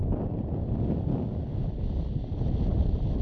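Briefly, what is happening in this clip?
Wind buffeting the camera microphone: a loud, steady low rumble.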